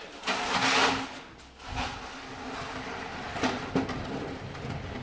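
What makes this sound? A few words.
snowmobile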